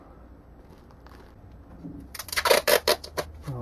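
Plastic cling film crackling as it is wrapped and handled: a dense burst of crackling starts about two seconds in and lasts about a second.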